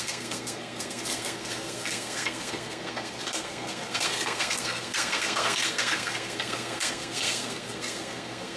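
Trading cards and paper envelopes being handled on a table: soft rustles and clicks over a steady low hum, with a cluster of louder paper crinkles in the middle.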